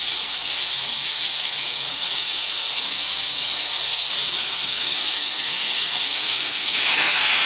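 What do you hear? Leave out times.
Margarine sizzling in a hot frying pan, a steady hiss.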